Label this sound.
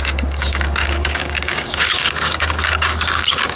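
plastic packaging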